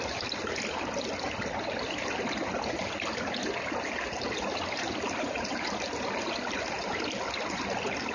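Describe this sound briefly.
Shallow stream water flowing and splashing over rocks, steady and even throughout.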